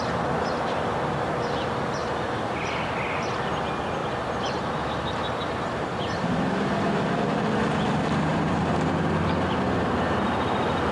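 Small birds chirping in short, repeated notes over a steady background hum, with a low engine rumble swelling about six and a half seconds in and fading again.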